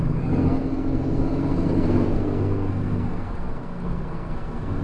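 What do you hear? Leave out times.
The 2018 Ram 3500's Cummins diesel engine running while the truck drives, heard from inside the cab.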